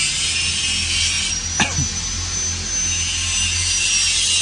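Steady hissing, whining machine noise, like a power tool or similar motor running nearby, with a brief swish about two seconds in.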